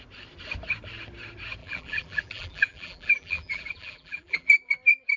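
Hazel bow drill spinning its spindle back and forth in the hazel baseboard, driven by a paracord bow: a rhythmic, squeaky rubbing of wood on wood with each stroke. The strokes come faster and louder about four seconds in, as the drilling wears the wood fibres down toward an ember.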